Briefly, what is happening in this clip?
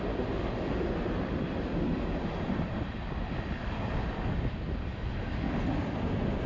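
Freight cars rolling past at close range: a steady rumble of steel wheels on rail, with the clickety-clack of wheels over rail joints.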